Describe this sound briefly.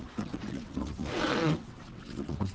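Oars being worked on a wooden Hozugawa river boat.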